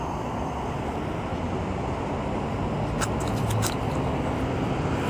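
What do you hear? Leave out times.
Steady street traffic noise.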